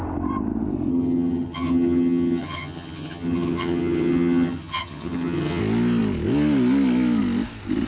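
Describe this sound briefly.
Dirt bike engine heard from the rider's helmet, revving up and dropping back over and over as the throttle is worked and gears change through mud. A few sharp knocks are mixed in.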